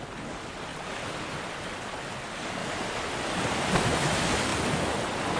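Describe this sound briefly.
Ocean surf.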